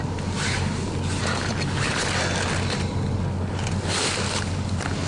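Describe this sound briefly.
Zipper of a body bag being pulled open.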